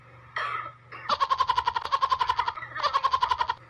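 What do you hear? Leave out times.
A woman choking on a mouthful of food: a short cough.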